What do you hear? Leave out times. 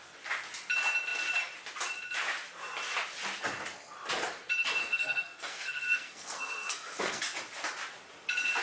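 Cotton bedsheets rustling and flapping as they are shaken out and spread over a person lying down. Through it a high, steady tone sounds again and again in short pulses, in groups of two or three.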